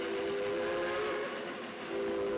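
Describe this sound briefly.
Heisler No. 6 geared steam locomotive working, with a steady rushing noise.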